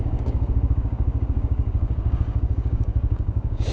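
Lexmoto LXR 125's single-cylinder four-stroke engine running steadily while the bike is ridden, with a brief rush of noise just before the end.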